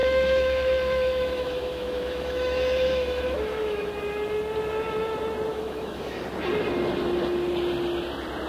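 Shakuhachi (Japanese end-blown bamboo flute) playing slow, long held notes, about four in all, each lower than the one before.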